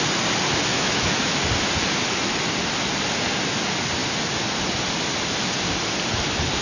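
A steady, even hiss of forest background noise, with a few faint footsteps on a dirt trail.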